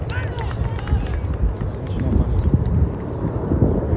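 Short shouts from voices across an outdoor soccer field during play, over a steady low rumble.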